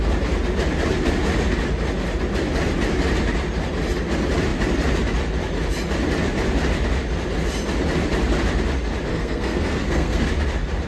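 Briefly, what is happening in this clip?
New York City subway train running on an elevated steel structure overhead: a loud, steady rumble with rapid wheel clacks over the rail joints.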